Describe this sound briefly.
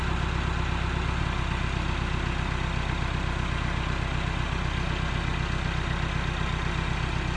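Tractor's diesel engine idling steadily.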